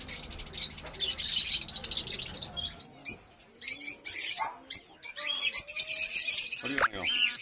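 A young lovebird begging for food while being hand-fed from a syringe: fast, high chirping in several runs, the food-begging call of a hand-reared chick.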